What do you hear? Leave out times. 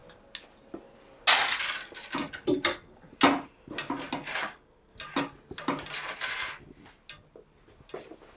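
Clothes and hangers being handled at a wardrobe.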